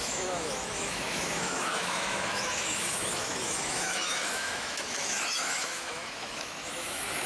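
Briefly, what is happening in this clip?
Radio-controlled racing cars circuiting an asphalt track, their motors whining up and down in pitch as they accelerate and brake through the corners, growing louder each time the pack passes.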